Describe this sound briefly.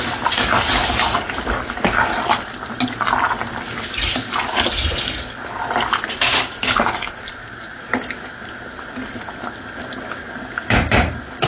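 Steady watery kitchen noise of liquid, with scattered light clicks.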